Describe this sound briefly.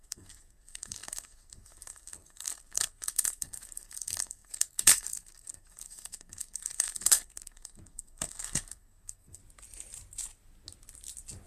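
Thin clear plastic bag crinkling and rustling as it is worked off a plastic toy train car.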